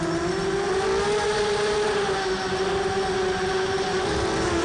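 Quadcopter drone's electric motors and propellers whining steadily in flight, the pitch drifting up and down a little with the throttle.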